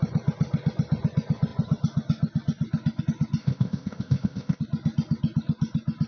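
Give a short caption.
Engine of a wooden longboat running steadily under way, a fast, even putter with no change in speed.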